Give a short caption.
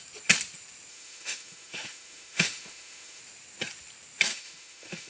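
A palm-harvesting sickle (egrek) on a long bamboo pole chopping at oil palm fronds and fruit stalks.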